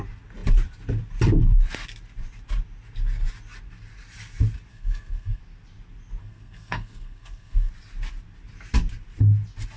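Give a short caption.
Wood striking wood.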